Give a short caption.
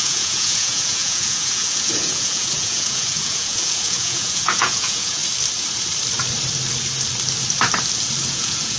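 Masala paste sizzling in mustard oil in a metal kadhai, with a few sharp clicks of a metal spatula against the pan.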